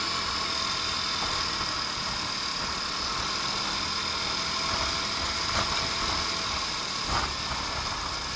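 Lance Havana Classic 125 scooter riding in traffic: steady engine and wind noise picked up by a handlebar-mounted camera. A brief thump about seven seconds in.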